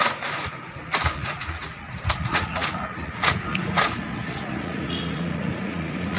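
Steady outdoor background noise with a low hum, broken by scattered sharp clicks and knocks in the first four seconds or so.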